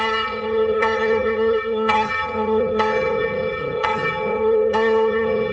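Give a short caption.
A single church bell swinging in an open wooden bell tower.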